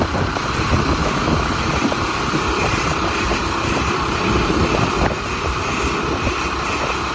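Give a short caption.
Riding along a road in a motor vehicle.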